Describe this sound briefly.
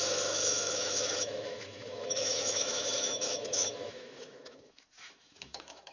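Built-in hone of a Coborn power scraper.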